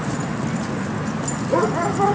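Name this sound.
dog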